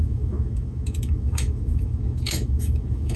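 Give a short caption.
Scattered small metallic clicks and taps of a hex Allen key working the bolts of an Ender 3 V2 gantry wheel plate.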